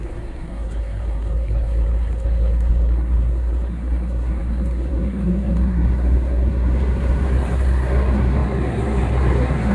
瑞芳區海濱里, New Taipei City - Traffic Sound
Standing on the roadside, Traffic Sound, Very hot weather
Sony PCM D50+ Soundman OKM II